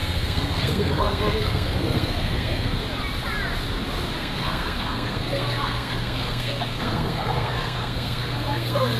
斗南鎮立第二市場, Dounan Township, Yunlin County - Walking in the traditional market
Walking in the traditional market, Indoor and outdoor markets